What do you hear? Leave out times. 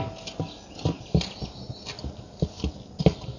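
Hands patting and pressing wet mud mortar around the rim of an upturned aluminium pan, sealing the lid of a drum tandoor: a string of irregular soft knocks and pats.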